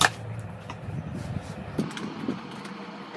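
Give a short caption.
Gaming chair armrest and seat parts being handled and fitted together: scattered clicks and knocks of plastic and metal.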